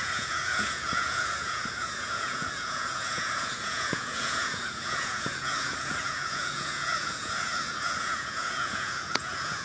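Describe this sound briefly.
A large flock of crows cawing all at once, a dense, continuous, very loud chorus of overlapping caws.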